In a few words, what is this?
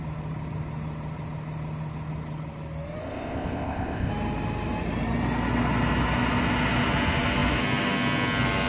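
truck engine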